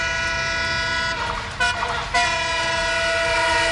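Locomotive horn: one long blast, a brief toot about two seconds in, then a second long blast, over a low rumble.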